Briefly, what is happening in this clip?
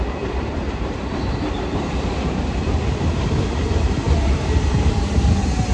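New York City subway train running along the track and coming closer, growing steadily louder. Wheels clack over rail joints.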